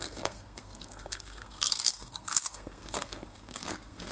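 Potato chips being bitten and chewed, a run of crisp crunches and crackles with louder crunches about two seconds in.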